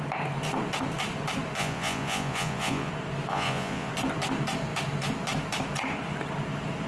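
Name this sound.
knife chopping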